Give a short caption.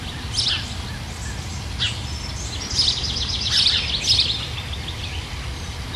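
Birds singing.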